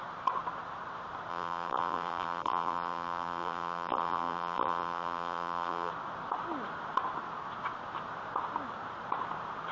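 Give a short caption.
Tennis racket striking balls.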